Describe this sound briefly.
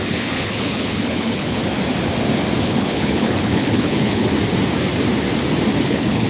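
Fast-flowing, swollen stream rushing over low cascades and a small waterfall.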